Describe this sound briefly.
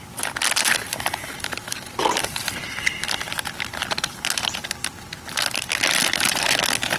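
Clear plastic parts bag crinkling and rustling in uneven bursts as a new vehicle speed sensor is unwrapped from it.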